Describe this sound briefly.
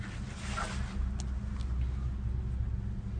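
Steady low hum and rumble inside a moving gondola cabin as it rides along the haul rope.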